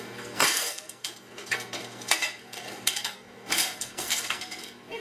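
Dishes, cutlery and a pan clattering and clinking as a pan is taken out of a dishwasher: a series of sharp clanks, the loudest about half a second in.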